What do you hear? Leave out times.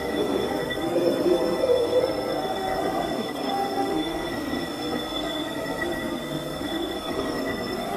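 Indistinct background voices and chatter.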